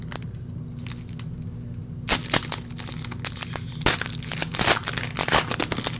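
Foil trading card pack wrapper being torn open and crinkled by hand. Sharp crackles start about two seconds in and keep going as the wrapper is peeled back.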